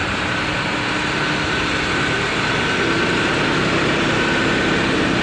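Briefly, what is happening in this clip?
Ford 6.4L Power Stroke diesel idling with the PTO-driven hydraulic system running while the Altec AT37-G boom is lowered and stowed, a steady high whine riding over the engine.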